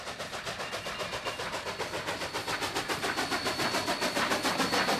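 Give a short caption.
K-36 narrow-gauge 2-8-2 steam locomotive working steam.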